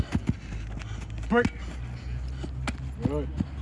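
A few quick, sharp taps of an athlete's feet on artificial turf as he backpedals and plants to break, under shouted drill commands.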